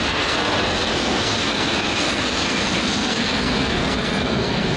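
Boeing C-17 Globemaster III's four turbofan jet engines at takeoff thrust as the transport lifts off and climbs out. The jet noise is a steady, loud rush.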